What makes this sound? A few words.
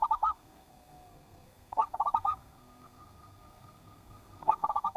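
zebra dove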